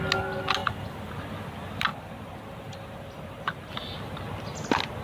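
Sharp plastic clicks and snaps from a Dragon Touch Vision 3 action camera's clear waterproof housing as its latch and back door are worked open by hand. There are several separate clicks at irregular intervals, with longer gaps in the middle.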